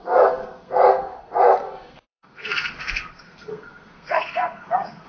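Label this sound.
dog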